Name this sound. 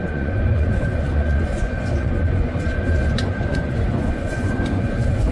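ship engine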